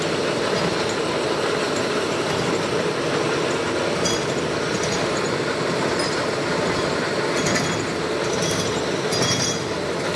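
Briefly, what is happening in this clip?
Old horizontal thread-cutting machine running steadily, its motor and spindle turning as the tool cuts a thread in a vise-held part under coolant.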